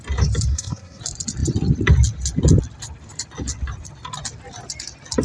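Stone chippings on a fresh bitumen road layer clicking and scraping as they are worked by hand, with a few dull low thumps.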